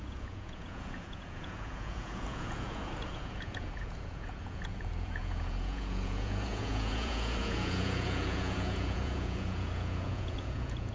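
Riding an electric kick scooter: steady wind buffeting on the microphone over the rumble of the small wheels on the pavement, with a few small clicks and rattles. It grows louder in the second half.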